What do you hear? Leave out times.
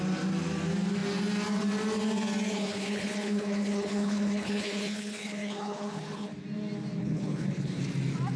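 A pack of compact-class race cars running laps on an oval, their engines revving up and down in pitch.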